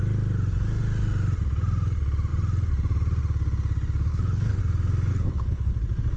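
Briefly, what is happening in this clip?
KTM Duke motorcycle's single-cylinder engine running under throttle while being ridden over a rough dirt track, its pitch rising and falling with the throttle.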